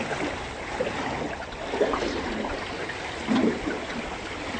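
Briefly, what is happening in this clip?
Water rushing and gurgling along the hull of a small sailboat under way.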